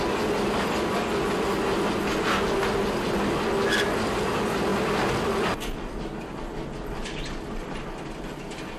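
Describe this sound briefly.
Concrete plant machinery running: a loud, steady mechanical rattle over a motor hum, with scattered clicks.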